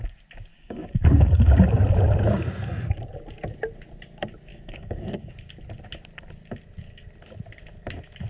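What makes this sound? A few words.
scuba regulator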